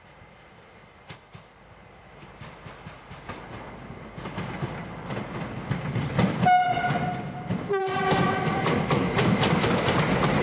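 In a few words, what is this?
train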